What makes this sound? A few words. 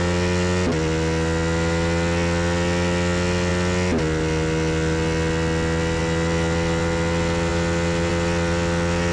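motorcycle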